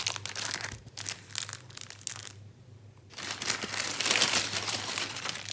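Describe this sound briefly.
Brown paper bag crinkling and tearing as it is opened and handled.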